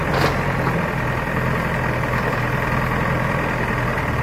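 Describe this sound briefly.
Diesel engine of a backhoe loader running steadily, with a few short knocks and clatters from the demolition work.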